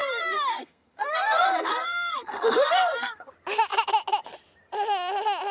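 High-pitched laughter and giggling in several short runs, including a baby's giggle in quick, choppy bursts near the end.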